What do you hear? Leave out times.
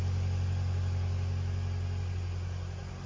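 BMW S63TU twin-turbo V8 idling steadily, heard from inside the cabin, just after its first start following the radiator and auxiliary water pump replacement.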